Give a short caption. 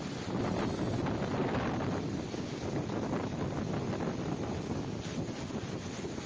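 Steady rush of a waterfall cascade pouring onto the river close by, mixed with wind buffeting the microphone.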